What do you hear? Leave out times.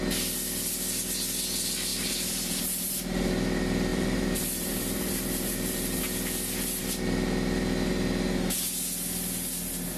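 Compressed air from a shop compressor's blow gun blasting dust out of a MacBook Pro's heat sinks and fans, in several long blasts of hissing air.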